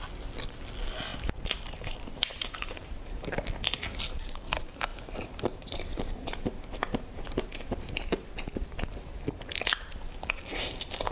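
Close-miked chewing and wet, sticky mouth sounds of someone eating soft cream cake, made of many small irregular clicks and smacks, with a metal spoon scooping the cake.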